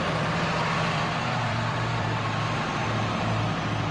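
Engine of a yellow conventional (long-nosed) school bus running steadily as the bus drives past, a loud, steady low drone.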